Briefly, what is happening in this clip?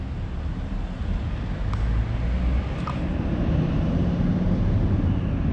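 Street traffic: cars passing on a two-lane road over a steady low rumble.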